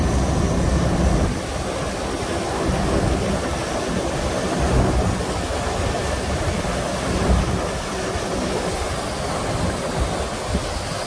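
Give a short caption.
De Havilland Canada DHC-6 Twin Otter floatplane's PT6A turboprop engines winding down after docking.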